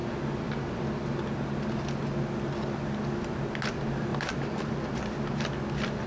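Plastic clicks and clacks from a Deerma DX115C handheld vacuum being taken apart by hand, with two sharper clicks a little past the middle as a thumb works the floor brush head's release latch. A steady low hum runs underneath.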